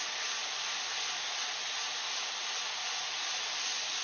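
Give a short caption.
Sandblast cabinet running.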